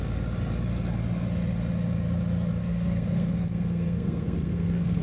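Engine of a 600-horsepower BMW E36 drift car idling, a steady low drone.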